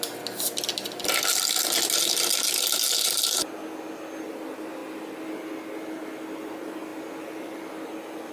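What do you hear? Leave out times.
Ice cubes clinking against a glass mug as an iced drink is made and stirred with a long spoon.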